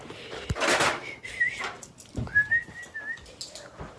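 Whistling: a breathy rush about a second in, then two thin whistled notes, the first short and wavering, the second held nearly level for about a second.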